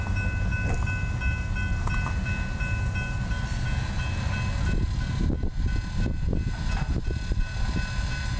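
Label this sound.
crossing bell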